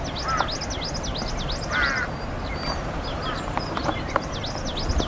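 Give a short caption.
Wild birds singing: a fast run of high, repeated chirping notes throughout.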